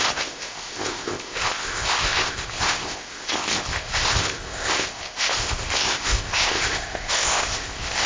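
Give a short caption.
Footsteps of a person walking on a dirt forest trail covered in dead leaves, in an uneven pace of crunching steps.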